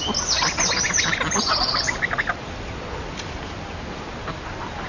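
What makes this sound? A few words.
birds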